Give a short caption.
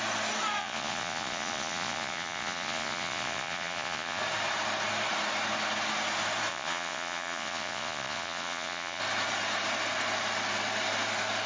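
Heavily loaded diesel cargo truck climbing a steep grade, its engine running at a steady note that grows louder as it comes up close.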